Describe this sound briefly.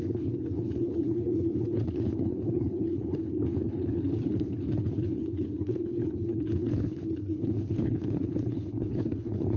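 Continuous low rumble of riding noise from a moving e-bike.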